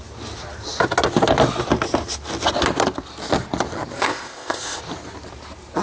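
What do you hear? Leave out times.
Plastic intake air duct being handled and fitted into place in the engine bay: a run of clicks and rattles.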